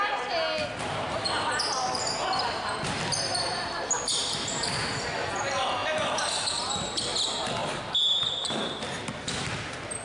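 Basketball being dribbled on a gym floor while sneakers squeak in many short, high-pitched chirps, one held longer near the end. Players' voices carry in a large echoing hall.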